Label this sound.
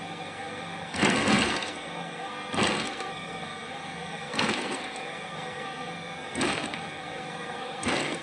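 faux leather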